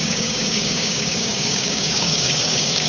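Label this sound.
deep frying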